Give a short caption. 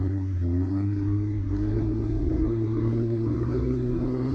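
Dirt bike engine running under way.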